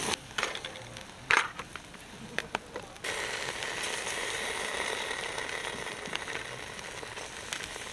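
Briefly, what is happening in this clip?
Scallops in their shells sizzling and bubbling over a high-heat camping burner, with a steady hiss and many small crackles and pops.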